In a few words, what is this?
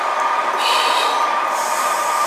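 breathing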